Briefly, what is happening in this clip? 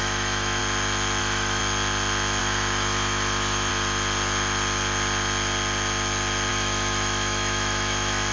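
A steady, unchanging hum with a hiss beneath it, with no separate events.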